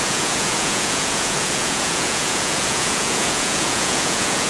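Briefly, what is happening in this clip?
Kaminari Falls' waterfall heard from right behind its falling curtain of water.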